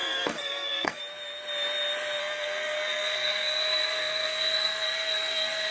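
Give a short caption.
Counterfeit Bosch GSR 18-2-LI Plus cordless drill-driver running under load, driving a long wood screw into a thick wooden block: a steady whine from the motor and gearbox.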